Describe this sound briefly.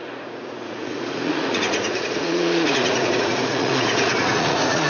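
Rally cars passing on a gravel stage, engines revving hard with the pitch rising and dropping through gear changes over a hiss of tyres on loose gravel.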